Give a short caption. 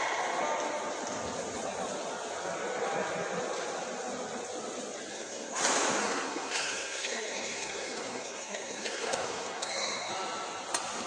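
A badminton rally.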